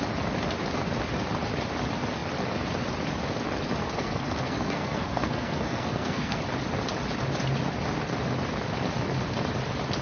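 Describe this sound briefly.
Heavy rain pouring down in a steady dense hiss.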